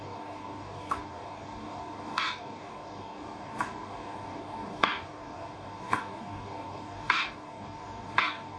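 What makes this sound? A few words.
kitchen utensil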